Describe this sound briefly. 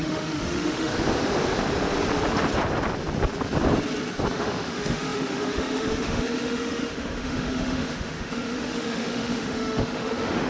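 Electric go-kart motors whining, their pitch rising and falling with speed over wind and tyre noise.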